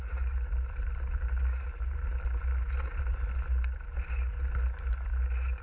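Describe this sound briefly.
Mountain bike riding a wet gravel track: a steady, heavy rumble of wind buffeting the action camera's microphone, mixed with the hiss of tyres rolling over wet stones and scattered small clicks and rattles.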